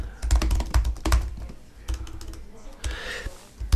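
Typing on a computer keyboard: a quick, irregular run of key clicks with soft low thuds as a sentence is typed out.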